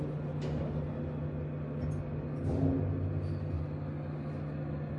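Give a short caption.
Schindler elevator car running upward: a steady low hum and rumble from the drive and the car in the shaft, with a few faint clicks.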